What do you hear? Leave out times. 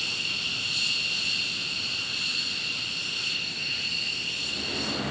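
F-15E Strike Eagle's twin jet engines running at idle on the ground: a steady high whine over a rushing hiss.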